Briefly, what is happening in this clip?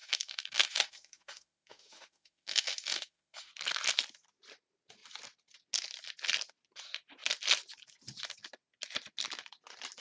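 Foil wrappers of 2011 Gold Standard football card packs being torn open and crinkled by hand, in irregular bursts of rustling and tearing, with some quieter pauses between.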